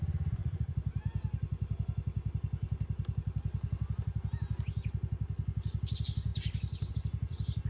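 TVS Ntorq scooter's single-cylinder four-stroke engine idling with the scooter stopped, a steady quick low thudding pulse. Short scratchy high-pitched sounds come and go in the second half.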